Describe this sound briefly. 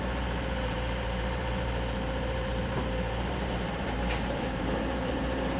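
Komatsu PC75UU-2 mini excavator's diesel engine running steadily as the boom is raised and the bucket curled.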